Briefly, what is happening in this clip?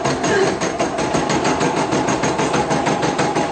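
CNY E960 computerised embroidery machine stitching out a design: a rapid, even needle clatter as the hoop carriage moves the fabric under the needle.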